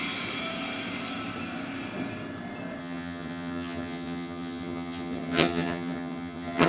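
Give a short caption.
Hanshin 7861/7961-series commuter train standing at a station platform: a steady hum from its onboard equipment, with two bursts of air hiss and a few sharp metallic clanks.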